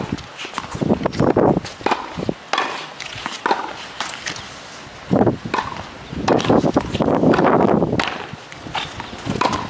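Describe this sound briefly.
Tennis ball struck by rackets and bouncing on a hard court in a volleying rally, a long run of sharp irregular pops.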